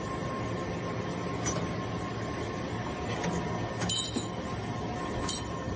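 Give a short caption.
Hydraulic metal-chip briquetting press running, with a steady hum from its electric motor and hydraulic pump.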